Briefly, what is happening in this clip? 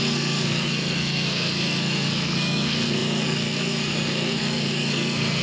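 Portable sawmill running steadily, its engine holding a constant note while the blade cuts through a pin oak log.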